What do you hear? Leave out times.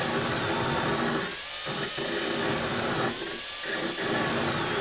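Power drill spinning a diamond-tipped rotary thread repair cutter against a bolt's damaged threads.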